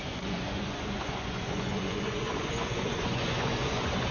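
Golf cart driving across gravel: a steady motor hum with road noise, slowly getting louder.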